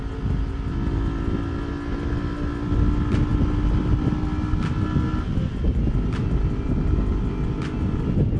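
Motorcycle engine running at a steady pitch while riding, under heavy wind rush on the on-board microphone; the engine's steady tone drops away about five seconds in.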